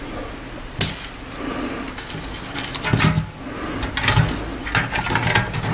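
Clicks and light metallic clatter of the painted sheet-metal parts of a toy excavator being picked up, moved and knocked together on a workbench, a handful of sharp knocks with small rattles between them.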